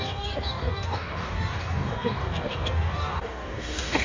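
Young chicks peeping over and over in quick, short, high notes that slide downward, around a mother hen who gives a few low clucks. A brief rush of noise comes near the end.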